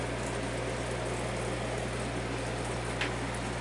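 Saltwater aquarium's filtration equipment running: a steady low electrical hum with an even hiss of moving water.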